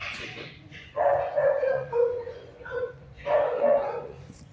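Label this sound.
dog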